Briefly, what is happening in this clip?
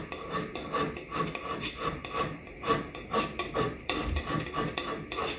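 Hand scraper shaving cast iron off a lathe's compound slide.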